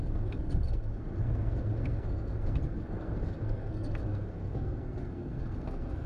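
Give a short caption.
Vehicle engine running steadily with a low hum, with scattered short knocks and rattles as it drives.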